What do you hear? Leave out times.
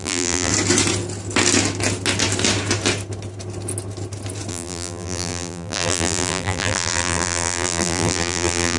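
Small metal rings hanging off a handheld laser pointer jingling in quick little clinks as the pointer is waved about.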